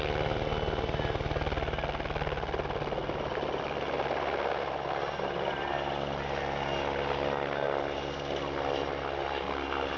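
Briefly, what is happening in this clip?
PZL W-3 Sokol twin-turboshaft helicopter flying display manoeuvres, its main rotor beating steadily over a thin, steady high turbine whine.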